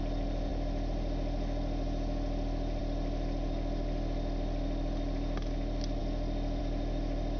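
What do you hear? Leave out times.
John Deere 1025R compact tractor's three-cylinder diesel engine running steadily.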